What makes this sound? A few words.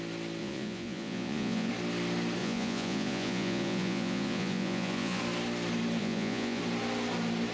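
race car engine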